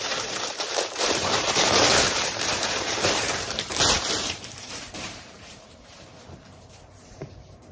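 Clear plastic poly bag crinkling as it is handled and the shorts are pulled out of it. The crinkling is loudest about two seconds in and dies away about five to six seconds in.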